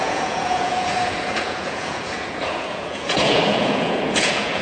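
Ice hockey rink ambience with a long held call in the first couple of seconds, then one sharp, loud bang of something striking the rink boards about three and a half seconds in, and a lighter knock about a second later.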